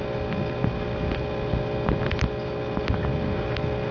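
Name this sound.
hum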